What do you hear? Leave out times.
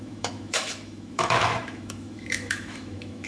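Chicken eggs being cracked with a kitchen knife over a ceramic bowl: sharp single taps of the blade on the shells, a few at a time, with small knocks of shells and knife being set down. A steady low hum runs underneath.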